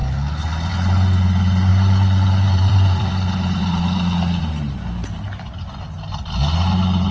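1999 Ford F53 motorhome's 6.8 L V10 engine running at low speed as the RV moves slowly on its freshly rebuilt 4R100 transmission. The engine note swells about half a second in, eases off and dips in pitch near the end, then picks up again.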